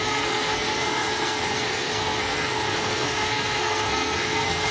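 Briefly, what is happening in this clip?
Pet grooming dryer blowing air steadily: a constant rush of air with a steady hum.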